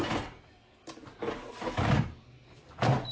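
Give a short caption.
Metal fork clicking and knocking against a plate as it is picked up and handled: a few sharp clicks.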